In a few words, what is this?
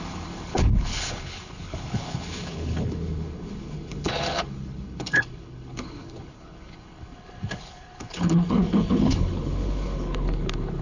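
car engine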